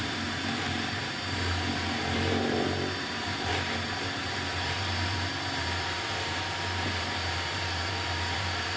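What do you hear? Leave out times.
DeWalt cordless drill running steadily as it bores holes into a kitchen door panel, with a steady motor whine.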